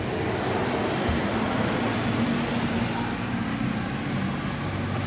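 Steady motor-vehicle and traffic noise: an engine running with a wash of road sound, and a low hum settling in near the end.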